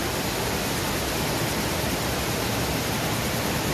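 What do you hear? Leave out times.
Dornier weaving looms with Stäubli dobbies running in a weaving shed: a loud, steady mechanical din with no let-up.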